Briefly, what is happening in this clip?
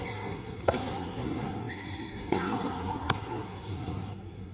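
Indoor tennis rally on a hard court.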